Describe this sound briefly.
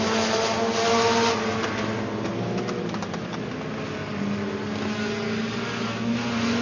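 Engines of compact sedan race cars running laps on a dirt oval, their notes rising and falling as the drivers accelerate down the straights and lift for the turns.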